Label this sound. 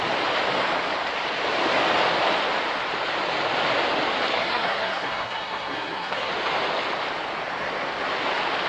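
waves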